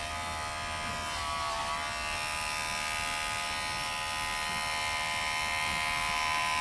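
Electric pet hair clipper buzzing steadily, switched on and running for about seven seconds, then switched off. Its pitch dips briefly about one and a half seconds in.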